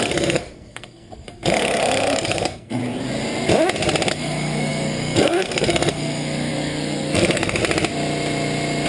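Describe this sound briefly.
Impact wrench run in a series of short bursts, about six, tightening a car wheel's lug nuts.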